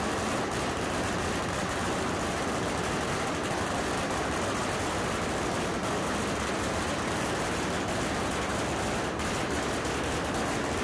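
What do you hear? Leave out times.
A long string of Chinese firecrackers going off, its rapid bangs running together into one unbroken crackle at an even, loud level.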